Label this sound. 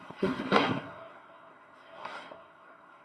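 spatula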